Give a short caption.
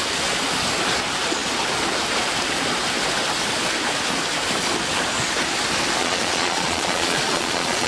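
High water pouring over a wooden weir into a churning pool: a loud, steady rush of falling water.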